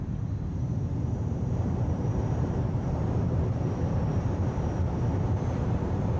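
Aircraft in flight: a steady low rumble with a thin, wavering high whine, growing gradually louder.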